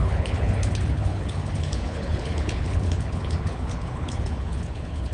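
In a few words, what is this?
rain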